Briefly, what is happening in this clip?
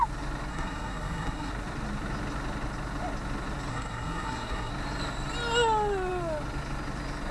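Steady hum of a car's engine and road noise inside the cabin. A few brief high-pitched squeals, each rising and falling, come now and then from a baby.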